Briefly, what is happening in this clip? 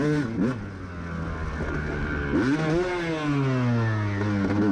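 Off-road racing dirt bike engine revving hard and dropping back again and again as the throttle is worked.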